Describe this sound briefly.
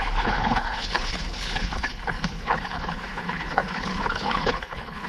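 A mountain bike ridden along dirt singletrack: a steady rumble of wind on the camera microphone and tyres on the trail, with frequent sharp clicks and rattles throughout.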